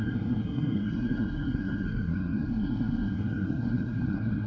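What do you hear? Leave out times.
Cabin noise inside a Boeing 767-400ER in flight.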